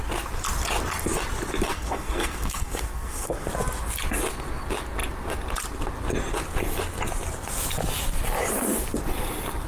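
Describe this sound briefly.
Close-miked chewing of soft, glazed red-braised pork belly: a continuous run of wet mouth clicks and smacks.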